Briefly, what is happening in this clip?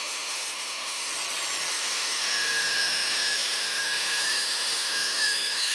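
Angle grinder with a cut-off disc cutting through the steel tailpipe of a Yamaha Byson motorcycle muffler.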